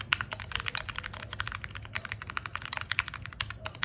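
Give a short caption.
Continuous fast typing on a Pegasus Alice-layout mechanical keyboard built with Gateron Limbo tactile switches, an FR4 plate and KAT Alpha keycaps: a dense run of key clicks.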